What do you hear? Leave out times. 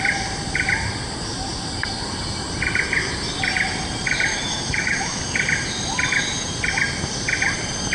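Tropical rainforest chorus.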